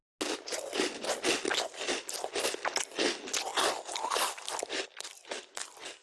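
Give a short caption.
A person biting into and chewing a hamburger.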